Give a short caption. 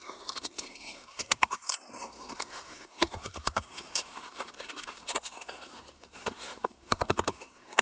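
Hammer striking a chisel, chipping crumbly concrete away from a wooden block set in a wall: quick runs of sharp metallic taps with short pauses between them, over the crunch of falling debris.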